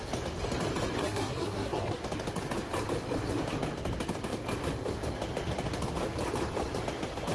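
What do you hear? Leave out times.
Empty log wagons of a freight train rolling past, steel wheels clattering on the rails with a continuous clickety-clack and rattle.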